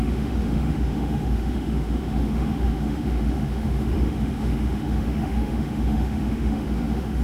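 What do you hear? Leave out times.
Steady low rumble of distant traffic.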